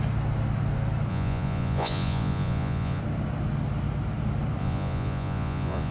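A golf driver striking a ball off the tee: one sharp crack about one and a half seconds in, with a brief ringing tail, over a steady low hum.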